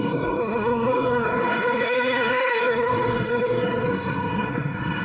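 Refinery air-raid siren sounding during its test: one loud pitched tone rises briefly, holds steady, then begins to fall in pitch about four and a half seconds in.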